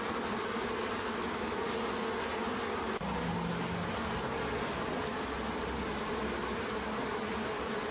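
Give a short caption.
Honeybees buzzing steadily in a dense hum around an opened observation hive.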